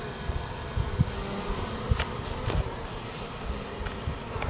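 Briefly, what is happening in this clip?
Honeybees buzzing as they fly in and out of a top-bar hive entrance, a steady hum with low rumble beneath.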